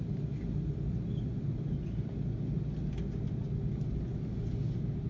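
Steady low rumble inside a jet airliner's cabin as it taxis before takeoff, the engines and rolling heard through the fuselage.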